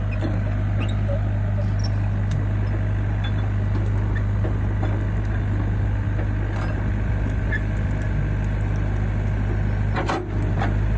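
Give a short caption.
Hyundai mini excavator's diesel engine running steadily as the machine works.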